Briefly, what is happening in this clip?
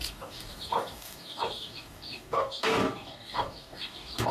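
A large knife chopping into a rack of raw beef ribs on a wooden chopping block.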